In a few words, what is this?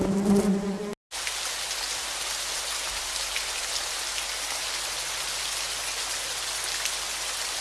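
water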